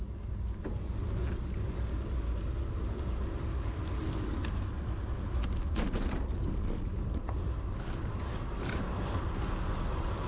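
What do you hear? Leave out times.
Wind buffeting a bicycle-mounted action camera's microphone on a fast descent, over steady tyre and road noise with scattered small rattles and clicks.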